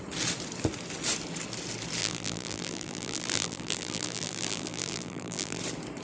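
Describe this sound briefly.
Black plastic courier bag crinkling and rustling as hands handle it and pull it open, with irregular sharp crackles throughout.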